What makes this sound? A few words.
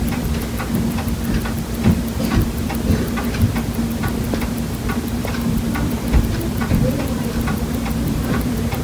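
watch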